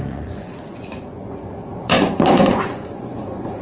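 Scissors cutting fabric on a cutting mat, with two sharp clacks close together about two seconds in.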